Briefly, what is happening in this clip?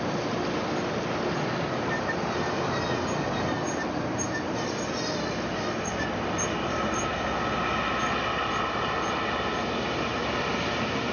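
Loram rail grinder train passing close: a loud, steady mechanical din of its engines, motors and wheels on the rail.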